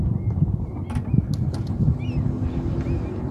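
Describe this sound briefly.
Outdoor waterside ambience.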